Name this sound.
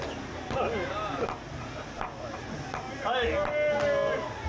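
slaps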